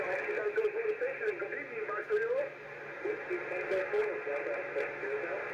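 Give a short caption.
A distant station's voice received in upper sideband on the 20-meter band by a Yaesu FT-991A transceiver and heard through its speaker. It is a very weak signal, and the speech sounds narrow and thin over a steady hiss.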